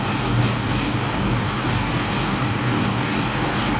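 A steady low mechanical hum with an even hiss of background noise, unchanging throughout.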